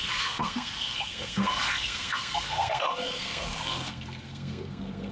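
A garden hose spray nozzle sprays water hard onto a metal charcoal grate and into a kettle grill's bowl, rinsing them. There are a few short sharp knocks along the way, and the spray cuts off about four seconds in.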